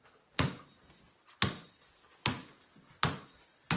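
Small basketball dribbled on a hardwood floor: five separate bounces, coming a little faster toward the end.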